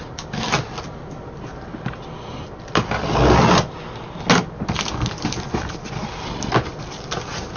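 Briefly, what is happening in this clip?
Cardboard trading-card boxes and their packaging handled on a table: scattered rustles, clicks and light knocks.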